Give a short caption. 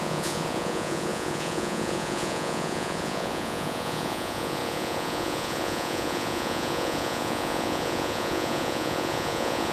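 Steady drone of a passenger ship's engines, a low hum with a constant rushing noise over it.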